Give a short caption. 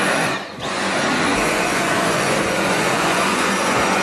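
Dyson V7 Motorhead cordless stick vacuum running as its motorised brush head is pushed over carpeted stairs.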